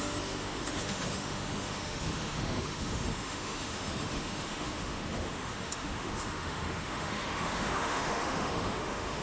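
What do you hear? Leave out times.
Road traffic noise heard from a moving bicycle: car engines and tyres on the road.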